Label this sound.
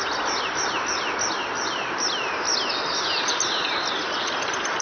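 songbird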